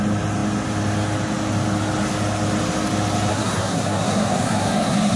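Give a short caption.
Tractor engine running steadily under load, driving a PTO-powered straw reaper that chops wheat stubble into straw and blows it into a trolley: a constant engine hum over the machine's rushing whir.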